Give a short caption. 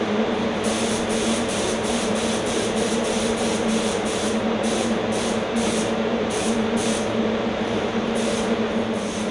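HVLP spray gun spraying paint in many short hissing bursts as the trigger is pulled and released.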